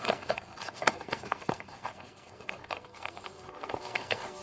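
Hands handling the cardboard box and plastic packaging of a trading-card structure deck: a run of light taps, clicks and rustles, thicker in the first couple of seconds and again near the end.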